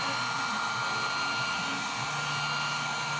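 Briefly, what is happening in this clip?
Hand-held heat gun switched on and blowing hot air across wet epoxy resin.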